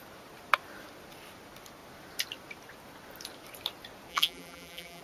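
A cat pawing at shallow water in a bathtub: a few faint, short splashes and slaps, the loudest near the end.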